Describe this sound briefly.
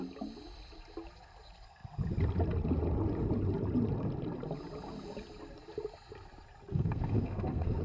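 Scuba regulator exhaust bubbles from a diver breathing out, heard underwater.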